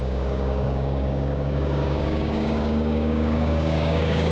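Motorcycle engine running as the bike is ridden along the road. Its pitch steps up about halfway through as it speeds up.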